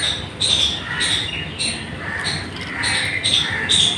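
Soft, wet khichdi squelching as it is mixed and squeezed by hand on a plate: a series of short squishes about twice a second.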